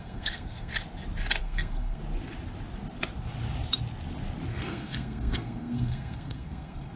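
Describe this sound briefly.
Carving knife making small paring cuts in a basswood ball.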